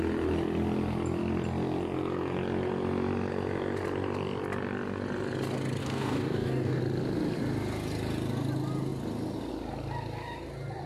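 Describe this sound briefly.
A small engine running steadily, its pitch shifting a little.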